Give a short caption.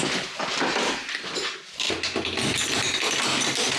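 A lever-handled wooden door being opened, with repeated clicks and knocks from the handle and latch over a rustle of handling.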